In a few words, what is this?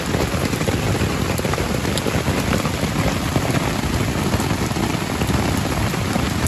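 rain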